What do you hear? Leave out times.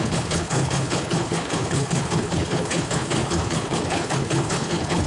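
CNY E900 computerized embroidery machine stitching a design: a steady, rapid, even clatter of needle strokes.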